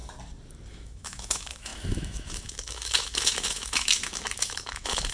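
Foil wrapper of a Panini Prizm basketball card pack crinkling and tearing as it is handled and pulled open by hand, a run of crackles that starts about a second in and gets busier toward the end.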